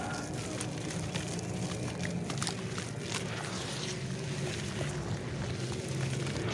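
Hands crumbling and squeezing lumps of wet clay in a tub of water, splashing and sloshing with many small crackling clicks.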